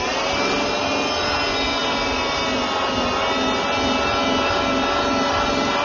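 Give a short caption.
Electric rotary buffer with a wool pad running steadily through polishing work.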